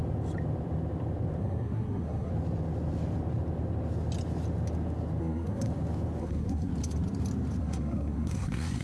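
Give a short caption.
Car interior while driving: a steady low rumble of engine and road noise.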